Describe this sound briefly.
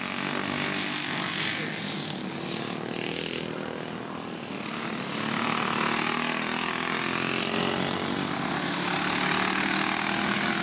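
Four-stroke Briggs & Stratton racing kart engines revving as karts lap the track, the pitch rising and falling through the corners.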